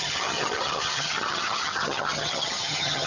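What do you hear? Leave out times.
Hypertherm Powermax 45 XP plasma cutter's arc hissing steadily as the CNC torch cuts through sheet steel.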